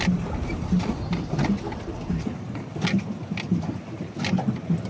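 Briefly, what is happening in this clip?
Water splashing and slapping around a pedal catamaran at sea: short irregular splashes over a low, rhythmic churning.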